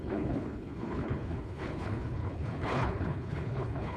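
Interior of a Central line tube train (1992 Stock) running through a tunnel: a loud, steady rumble of wheels on rails, with a brief louder burst of noise about three seconds in.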